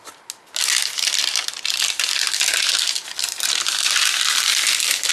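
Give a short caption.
A sheet of calligraphy paper rustling and crinkling as it is handled, folded and creased flat by hand.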